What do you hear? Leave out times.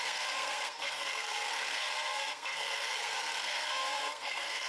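CNC router spindle with a fishtail bit running at 12,000 RPM, cutting acrylic at 0.5 mm per pass.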